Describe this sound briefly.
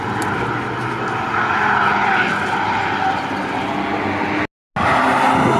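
Sports and hot-hatch road cars driving through a corner on the Nordschleife one after another, engine notes rising as they accelerate and falling off as they lift or shift, over tyre and road noise.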